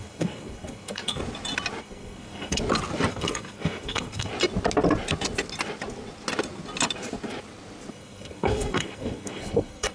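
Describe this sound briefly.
Ratchet clicks and metal clinks from hand tools in irregular bursts as the timing pulley bolt is tightened with a wrench while the pulley is held with a holding tool, taken to 60 N·m.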